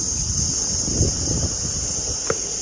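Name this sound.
cicada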